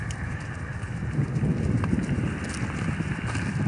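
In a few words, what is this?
footsteps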